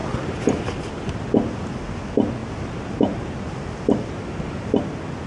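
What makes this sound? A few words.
fermentation airlock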